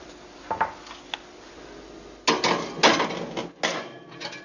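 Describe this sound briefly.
Spatula spreading thick brownie batter across a parchment-lined metal baking pan: a series of short, sticky scrapes and taps.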